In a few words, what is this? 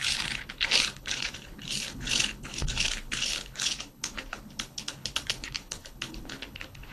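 hair clip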